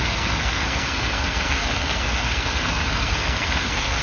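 Small garden-pond waterfall splashing into the pool, a steady even rush of falling water.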